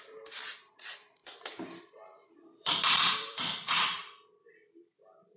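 Raw potato rasped over a flat stainless-steel hand grater in quick strokes, then about three louder sudden clattering strokes of the grater against the steel plate around two and a half to three and a half seconds in, as the grating finishes.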